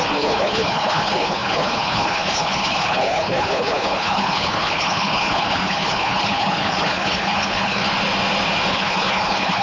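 Samosa and dumpling forming machine running steadily as a dough sheet feeds through its rollers: a constant mechanical hum with a steady higher tone held throughout. Faint voices are heard briefly in the background.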